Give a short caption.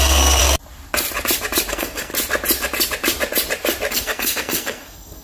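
Machine polisher with a foam pad running steadily on car door paint during paint correction.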